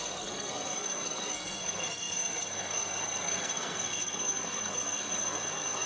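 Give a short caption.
Helicopter in flight with a load on a long line: a steady turbine whine made of several fixed high tones over continuous rotor and engine noise.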